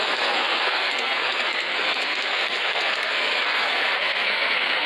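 A steady hissing noise with faint scattered ticks, even and unchanging throughout.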